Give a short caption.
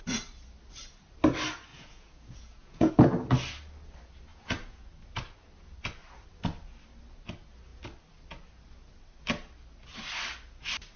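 Soba knife chopping folded buckwheat noodle dough through to a wooden board, guided along a wooden guide board.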